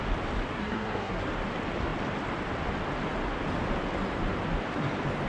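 Fast-flowing river water rushing steadily past, a constant even wash of noise.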